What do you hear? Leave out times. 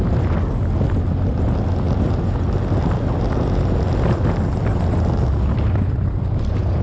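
Open off-road vehicle driving along a rough dirt trail: a steady low engine and tyre rumble over gravel, with wind buffeting the microphone.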